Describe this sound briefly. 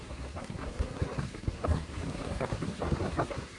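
Typhoon winds gusting hard, buffeting the microphone in uneven, rumbling gusts.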